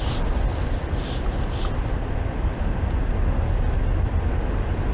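A steady low rumble, with three short hissing strokes of fly line being stripped in by hand over the rod, the first right at the start and two more about one and a half seconds in.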